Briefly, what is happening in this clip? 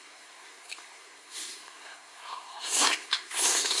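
A man eating a hot spoonful of shiitake mushroom and cabbage from a dumpling hot pot. A few faint mouth clicks come first.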